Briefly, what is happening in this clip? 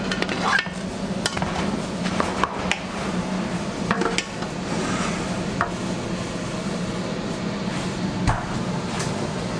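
Pizza-kitchen machinery running with a steady low hum.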